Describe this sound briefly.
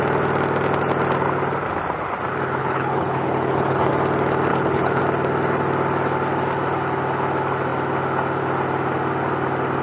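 Victory Cross Roads motorcycle's V-twin engine running under way on the road, with wind rush over the bike.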